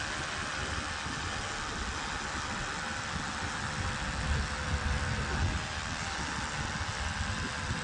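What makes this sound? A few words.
rotary hammer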